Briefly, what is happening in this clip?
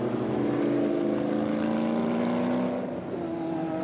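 Group C sports-prototype race cars at full throttle.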